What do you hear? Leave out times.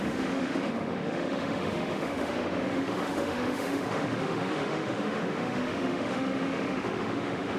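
Stadium Super Trucks' V8 engines racing as a pack: several engines at once, their notes rising and falling as the trucks accelerate, lift and pass through the corners.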